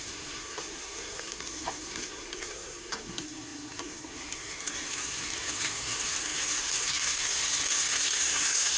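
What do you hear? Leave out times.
Lotus root slices sizzling in oil in a wok, with the light clicks and scrapes of a wooden spoon stirring them against the pan.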